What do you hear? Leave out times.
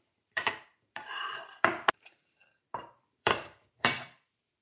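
A ceramic bowl and a glass plate knocking and clinking against each other and the countertop as a bowl of pilaf is turned out upside down onto the plate.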